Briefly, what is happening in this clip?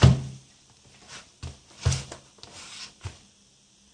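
Handling noise from a leather catcher's mitt being gripped and turned over in the hand: a few soft thumps with rustling and scuffing of leather between them.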